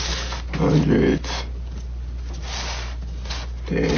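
Banded stacks of paper prop money being handled: picked up, slid and set down on a hard countertop, with two short louder rustles about a second in and near the end. A steady low hum runs underneath.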